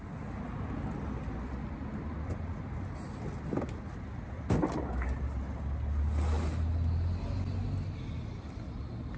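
Low, steady rumble of a motor vehicle, swelling in the second half, with one sharp knock about halfway through.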